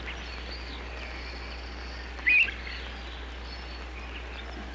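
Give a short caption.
A flock of birds calling and chattering at once, with a few louder squawking calls standing out.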